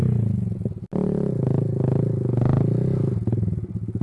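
Honda MSX 125's single-cylinder four-stroke engine, its revs falling away as the bike slows; after a sudden cut about a second in, it runs unevenly at low revs.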